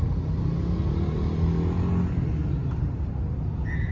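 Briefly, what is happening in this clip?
A motor vehicle driving past.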